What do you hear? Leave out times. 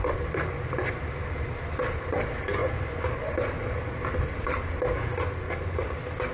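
Metal spoon stirring and scraping chopped onions around an aluminium pot as they sauté, with irregular clinks against the pot wall over a faint sizzle of frying.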